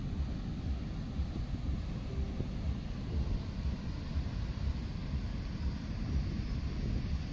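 Sea wind buffeting the microphone in a steady, fluttering low rumble, over the even hiss of heavy surf breaking on the beach.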